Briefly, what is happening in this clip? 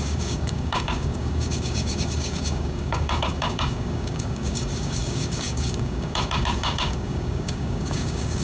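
Foam finger dauber dabbing ink onto a small die-cut card circle.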